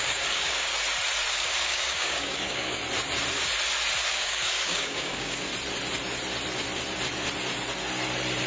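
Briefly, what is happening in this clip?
INGCO 1500 W corded rotary hammer drilling a hole into a concrete column with a masonry bit.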